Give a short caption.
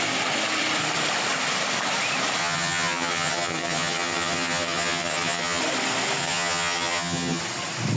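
Spray fountain jets falling into a shallow pool: a steady rush of splashing water.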